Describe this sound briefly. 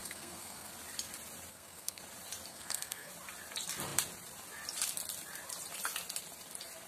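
Rice-flour appam deep-frying in hot oil in a kadai: a steady sizzle with frequent small pops and crackles.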